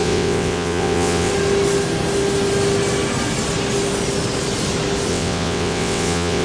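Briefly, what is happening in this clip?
CNC router's 9 kW HSD spindle running with a steady whine as it cuts a board, the cut hissing in repeated surges.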